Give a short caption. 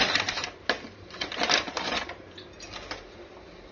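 Paper shopping bag rustling in two bursts as bottles are lifted out.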